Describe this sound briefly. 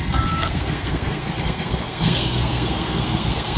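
Diesel engine of a loaded dump truck labouring in soft sand, rising in repeated surges as it strains to move.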